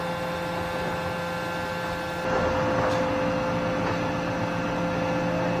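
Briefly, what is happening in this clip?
Machinery of a JB62E walking pile frame running with a steady mechanical hum and whine.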